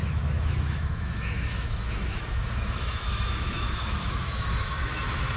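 Electric RC model Corsair flying high overhead: a thin, high motor-and-propeller whine that dips slightly in pitch about four seconds in, over a steady low rumble.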